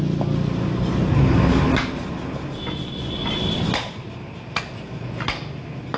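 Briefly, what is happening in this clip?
Heavy butcher's cleaver chopping beef pieces on a wooden log chopping block: about ten sharp chops at uneven intervals.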